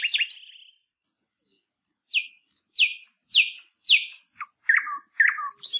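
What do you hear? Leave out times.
Songbirds singing.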